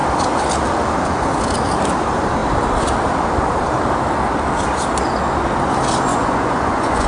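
Knife cutting and paring a cooking apple by hand, irregular small crisp snicks about once or twice a second, over a steady rush of wind.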